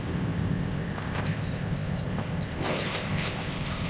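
Steady low hum of a running vehicle engine idling, with a few light clicks over it.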